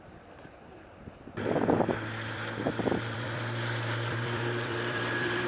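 Wind noise, then a sudden cut about one and a half seconds in to a small boat's outboard motor running at a steady pitch, with wind on the microphone and a few short thumps.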